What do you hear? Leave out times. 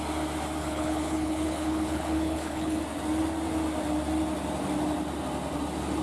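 Diesel engine of a loaded light dump truck running steadily under load, a continuous engine drone with no break.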